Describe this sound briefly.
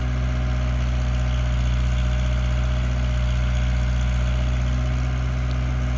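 Engine of a grapple-saw crane truck running steadily, powering the boom as it holds a tree trunk.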